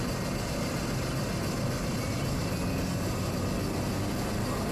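Steady in-cabin engine and road noise of a 2006 Opel Astra Coupe Bertone with a 2.0-litre engine driving at speed: a constant low rumble with a faint engine hum.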